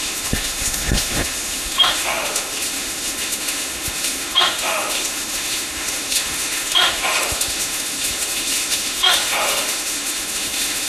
Soundscapes > Nature
frog in the rain, Cambodia
I recorded this outside of my window at a hotel in Siem Reap, Cambodia, in 2015 (recorded while laid up incredibly sick with my partner on our honeymoon).
rain, ambient, field-recording, nature, frog, wilderness